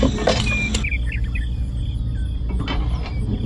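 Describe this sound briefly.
Scattered light clicks and taps of small plastic toy parts being handled: a model fuel-pump nozzle and a miniature tractor.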